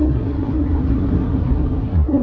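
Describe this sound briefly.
Audi B8 S4's tuned supercharged 3.0-litre V6 with a Milltek non-resonated exhaust, heard from inside the cabin under full throttle on track.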